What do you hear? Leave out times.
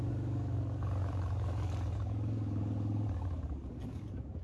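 Kawasaki Vulcan 1600 Mean Streak's V-twin engine and exhaust under way, heard from the rider's seat.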